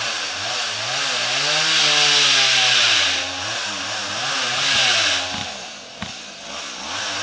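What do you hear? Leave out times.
Chainsaw running hard as it cuts into a bamboo culm, its engine pitch rising and sagging again and again under load.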